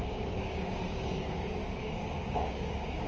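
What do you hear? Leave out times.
Running noise inside a passenger coach of a TRAXX-hauled Intercity train: a steady rumble of wheels on rail.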